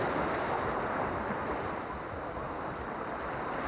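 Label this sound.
sea waves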